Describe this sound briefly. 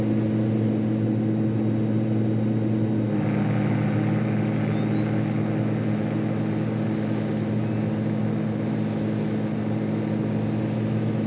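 Westland helicopter engine running with the rotor blades turning, a steady low hum.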